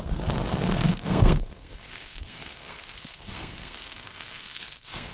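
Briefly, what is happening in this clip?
Gold and silver metal-mesh scouring pads squeezed and rubbed together right at the microphone: a dense crinkling and crackling.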